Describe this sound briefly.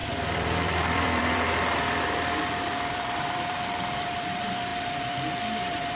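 Milling machine spindle turning a four-insert carbide face mill through a steady cut in 4140 pre-hardened steel, running smoothly without chatter. It makes a continuous whine over an even hiss.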